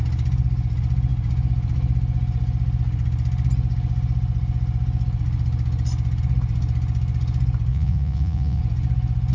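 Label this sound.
excavator engine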